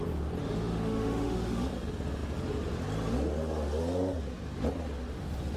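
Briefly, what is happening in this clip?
Honda CB650R's inline-four engine heard from the rider's seat while riding in traffic, its pitch rising and falling over and over as it is revved and eased off through the gears. The throttle body and fuel injectors are freshly cleaned and the spark plugs new iridium ones.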